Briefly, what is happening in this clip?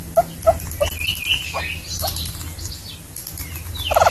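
Red-billed hornbills pecking seed off a stone slab: scattered sharp taps.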